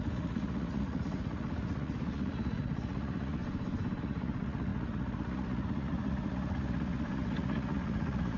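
A sailboat's inboard auxiliary engine running at a steady low speed, a constant low hum with no change in pitch, as the boat motors with its sails furled.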